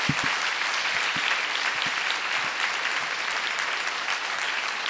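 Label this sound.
audience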